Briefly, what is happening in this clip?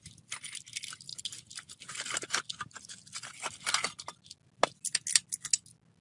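Hand tools and rusty metal parts of a minibike being worked apart: irregular clicking, scraping and clinking in short clusters, with brief pauses between them.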